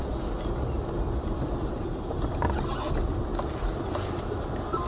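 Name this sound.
car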